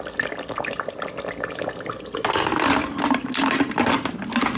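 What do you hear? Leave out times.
Mutton korma sizzling and bubbling in oily gravy in a pot.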